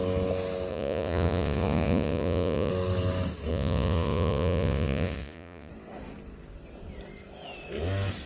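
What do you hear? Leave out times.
An engine running steadily at a fairly constant pitch.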